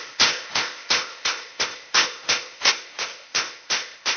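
Body hammer striking a sheet-metal car fender in a steady rhythm of about three sharp, ringing taps a second, knocking a high spot down below the surface of the panel.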